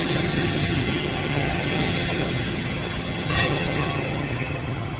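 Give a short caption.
A metronom double-deck regional train passing close on the near track.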